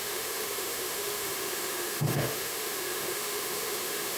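Rice, diced ham and peas sizzling gently in an electric pressure cooker's pot on sauté, a steady soft hiss as the white wine cooks off. A brief low bump about two seconds in.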